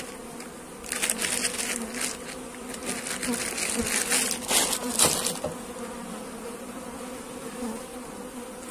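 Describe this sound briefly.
Honeybees buzzing steadily over an open hive, an even low hum.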